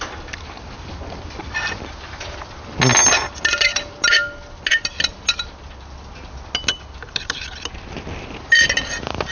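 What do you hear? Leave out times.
Irregular clinks of a utensil against a bowl as a vinaigrette is mixed, each with a brief ring.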